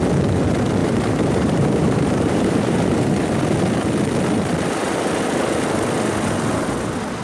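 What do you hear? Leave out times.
Steady rushing noise of a helicopter heard from on board.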